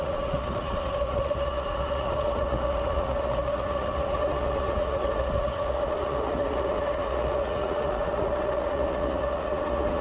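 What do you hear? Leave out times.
Electric drive of a Kawasaki KLX electric-conversion motorcycle under way.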